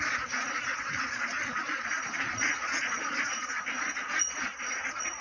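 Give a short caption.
A large flock of domestic ducks quacking all together, a dense, steady chatter of many birds at once.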